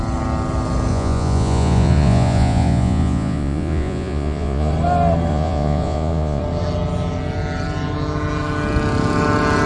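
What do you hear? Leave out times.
Engines and propellers of several large radio-control model airplanes droning overhead at once, their pitches sliding as they turn and pass.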